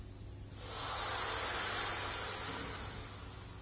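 A long hissing breath drawn in through lips pursed into a crow's beak, the inhalation of kaki mudra pranayama. It starts about half a second in, holds steady and fades away near the end.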